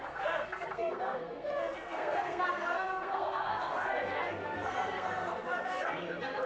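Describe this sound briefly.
Many people talking at once in a large meeting room: steady crowd chatter with no single voice standing out.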